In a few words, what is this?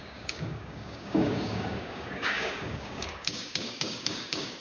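hammer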